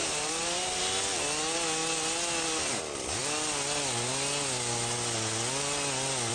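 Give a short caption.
Gas chainsaw cutting through a log.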